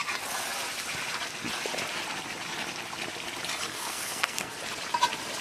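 Steady watery hiss of food cooking in a pot, with a few light clinks of a utensil.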